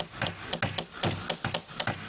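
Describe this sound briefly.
Footsteps through dry fallen leaves, grass and brush.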